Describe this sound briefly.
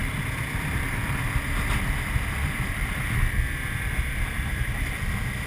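Honda CBR250R's single-cylinder engine running at road speed, largely buried under wind rushing over the camera microphone.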